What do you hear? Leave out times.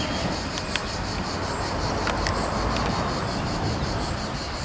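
Outdoor summer ambience: a steady background hiss with faint insects chirring and a few short bird chirps.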